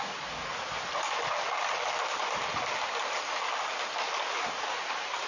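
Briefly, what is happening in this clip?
Heavy rain falling and pattering on nearby surfaces: a steady dense crackle of drops.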